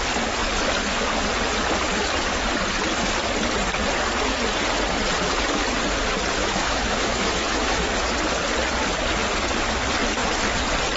Wuhletal, Biesdorf, Berlin - river Wuhle murmuring water flow
Berlin, Wuhletal, river Wuhle murmuring on various levels and frequencies
(SD702, DPA4060)
Berlin, Germany, 16 April